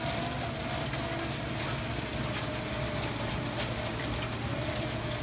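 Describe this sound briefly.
Miller Formless 8800 slipform paver running steadily as it extrudes a concrete barrier wall, with a continuous low engine drone.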